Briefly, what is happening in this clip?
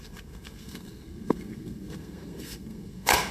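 Axe chopping black locust firewood on a chopping block.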